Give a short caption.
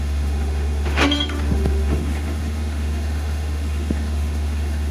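Excavator engine running steadily with a low hum as the machine works on a steep dirt slope.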